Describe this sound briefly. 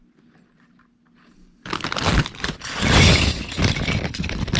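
LEGO bricks being handled and snapped together by hand.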